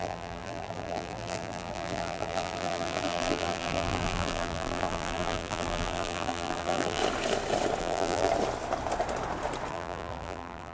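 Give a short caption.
Gen4 Suzuki Jimny's 1.5-litre four-cylinder petrol engine idling.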